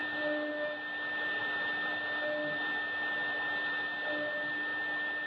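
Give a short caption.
Three-head CNC router spindles running at a steady high-pitched whine while the router bits engrave grooves into a wooden door panel.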